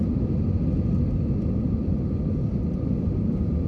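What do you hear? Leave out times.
Jet airliner engines at takeoff power, heard inside the cabin over the wing during the takeoff roll and climb-out.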